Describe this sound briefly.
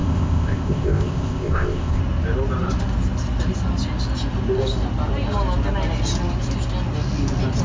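Airport apron bus engine running, heard from inside the passenger cabin as the bus drives across the apron: a steady low drone whose pitch shifts a few times as it speeds up and slows. Voices murmur faintly under it.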